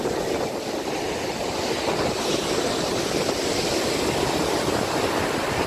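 Steady rushing of wind and ocean surf on a black-sand beach, with wind buffeting the microphone.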